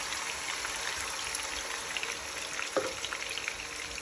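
Pork pieces frying in hot oil in a pan, a steady sizzle with fine crackles, with a quarter cup of water just added to the oil. A single sharp knock about three seconds in.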